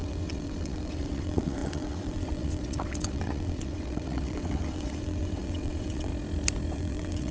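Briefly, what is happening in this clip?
An engine hums steadily at an even pitch.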